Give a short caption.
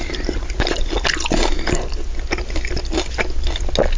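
Close-miked chewing of gravy-soaked poutine fries and cheese curds: wet, irregular mouth clicks and smacks.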